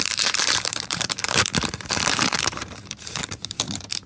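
Foil wrapper of a trading-card pack being torn open and crinkled by hand, a dense crackling of many small snaps that dies away near the end as the cards come out.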